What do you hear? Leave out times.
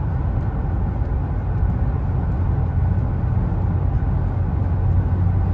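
Steady road noise inside a car's cabin at interstate speed: tyre and engine rumble, mostly low.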